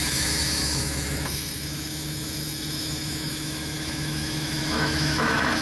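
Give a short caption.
Engine running steadily at idle, a low even hum.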